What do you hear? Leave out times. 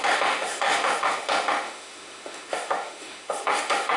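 Screwdriver tightening the screw that fastens a moped's plastic side cover, making faint clusters of light metallic clicks and scrapes.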